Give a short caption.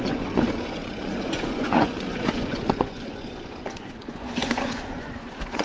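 Mountain bike ridden on a dirt trail.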